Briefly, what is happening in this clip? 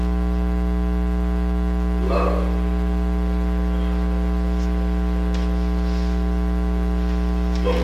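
Loud, steady electrical mains hum with a ladder of overtones, unchanging throughout, with two faint brief noises late on.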